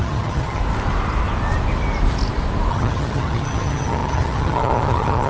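Open-air pasture ambience: a steady low rumble and hiss with a few faint, short bird chirps.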